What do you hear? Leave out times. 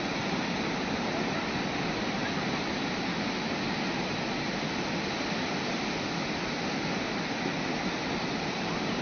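Heavy surf breaking on a sandy beach in a rough sea: a steady, even rush of waves with no single break standing out.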